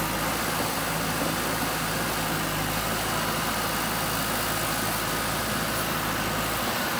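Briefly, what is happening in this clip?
JCB 3DX backhoe loader's diesel engine running steadily as the backhoe digs.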